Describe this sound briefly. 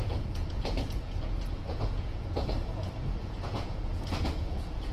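Onboard running sound of an Isumi 200 series diesel railbus.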